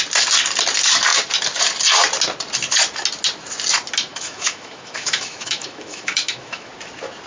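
Paper wrapping being sliced, scraped and torn off a firework ball shell with a razor blade: a run of irregular scraping and crinkling strokes, louder in the first half and fainter later.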